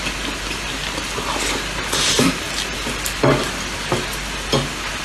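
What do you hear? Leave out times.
Mukbang eating sounds: chewing and lip smacks while fingers scoop rice and fried chicken from a plate. A few short sharp taps and smacks.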